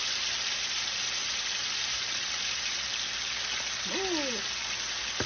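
Minnows and green peppers frying in hot oil in a skillet, a steady sizzle. A couple of light knocks come near the start and near the end.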